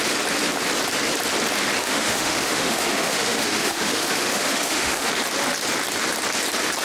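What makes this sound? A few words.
applause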